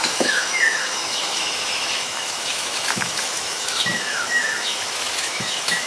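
A small bird chirping faintly: short sliding chirps in little groups a couple of seconds apart, over a steady hiss, with a few soft knocks.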